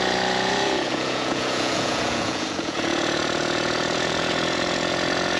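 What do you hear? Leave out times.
A 1915 Scott water-cooled two-stroke twin motorcycle engine running under way. Its pitch rises and falls with speed, dipping and climbing again several times.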